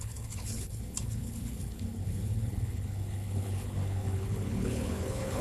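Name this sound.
engine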